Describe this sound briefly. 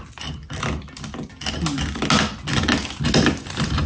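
A dog chewing on a bone.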